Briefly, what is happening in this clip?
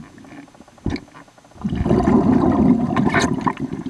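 Diver breathing underwater through a scuba regulator: a short hiss on each breath in.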